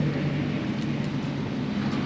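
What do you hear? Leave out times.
Motor vehicle engine running close by, a steady low hum that shifts slightly in pitch, over a haze of street traffic noise.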